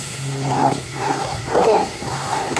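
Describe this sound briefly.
Steel spoon scraping round the bottom and sides of a metal saucepan in repeated strokes as milk is stirred continuously at the boil, with a few sharp clinks of the spoon against the pot.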